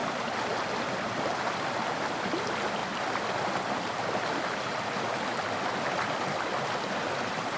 Zhonggua River, Puli Township - The sound of the river
The sound of the river
Zoom H2n MS+XY +Spatial audio